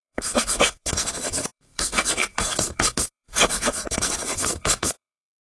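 Chalk scratching on a blackboard as writing, in three runs of short quick strokes that stop about five seconds in.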